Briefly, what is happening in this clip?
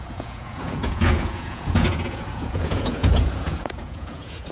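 Handling noise from a handheld camera moving over a truck cab's dashboard and panels: a handful of irregular knocks and rubbing thumps.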